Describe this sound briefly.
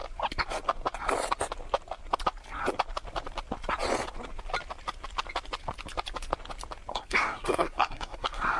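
Close-miked eating: wet chewing and lip-smacking clicks.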